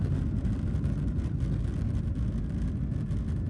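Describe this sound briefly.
Cabin noise inside a Boeing 777-300 on its takeoff roll: the jet engines running at takeoff thrust over a loud, steady low rumble from the wheels on the runway.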